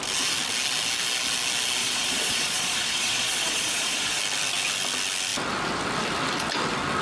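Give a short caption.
Steady wind and road noise from a bicycle in motion.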